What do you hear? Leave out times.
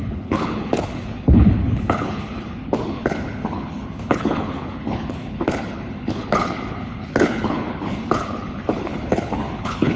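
Pickleball dink rally: paddles tapping a plastic pickleball back and forth.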